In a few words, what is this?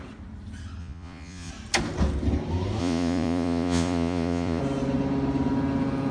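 air compressor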